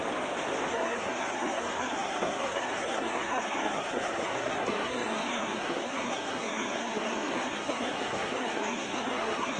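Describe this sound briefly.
Multipurpose thresher running, a steady, even rushing noise with no clear beat.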